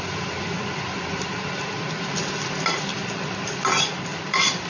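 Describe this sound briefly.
Whole spices (cumin seeds, dried red chillies and a bay leaf) sizzling steadily in hot mustard oil in a kadai for a tempering.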